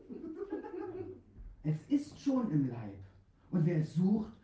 Der Kanal, Weisestr. 59. Auschschnitt aus dem 4. Synergeitischen Symposium - Der Kanal, Ausschnitt aus dem 7. Synergeitischen Symposium
A seventh time have we come together to gather all our wicked letters becoming texts. It turns out, DER KANAL is becoming more and more an orphanage of unread poems. Presented are two extracts from the six hour lecture held in decembre. The first text is entitled ::Glücklich werden::
Berlin, Germany, 17 December 2011, 19:45